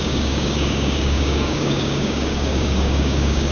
Soundscapes > Nature
Birds and rain sounds
Birds sounds in the village and soon it started to rain
birds, field-recording